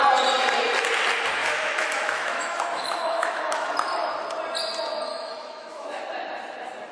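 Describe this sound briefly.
Basketball game sounds echoing in a large sports hall: the ball bouncing on the hardwood court, sneakers squeaking on the floor, and players calling out.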